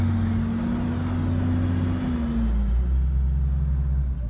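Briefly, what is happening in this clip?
Komatsu D51PX crawler bulldozer's diesel engine running under load while pushing soil, its pitch sagging briefly a few times.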